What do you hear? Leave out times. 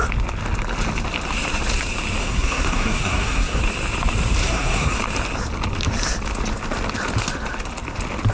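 Mountain bike riding along a dirt trail: wind buffeting the helmet camera's microphone, with tyre and frame rattle.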